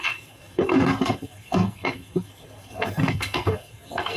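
Aluminium pressure cooker lid being put on and closed over the pot: a series of metal clanks and knocks.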